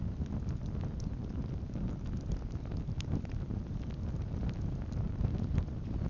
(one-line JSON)
{"title": "Lithuania, Stabulankiai, fireplace", "date": "2013-10-12 14:40:00", "description": "little fireplace at ancient heathen site", "latitude": "55.52", "longitude": "25.45", "altitude": "174", "timezone": "Europe/Vilnius"}